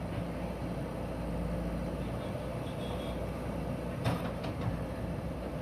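JCB 3DX backhoe loader's diesel engine running steadily as the backhoe arm works brick rubble, with a sharp knock about four seconds in and a smaller one just after, as the bucket strikes the bricks.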